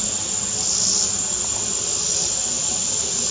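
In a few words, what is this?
insect chorus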